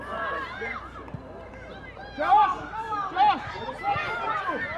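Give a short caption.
Several overlapping voices shouting and calling out, none of the words clear.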